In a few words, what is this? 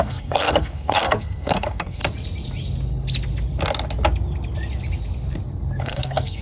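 socket wrench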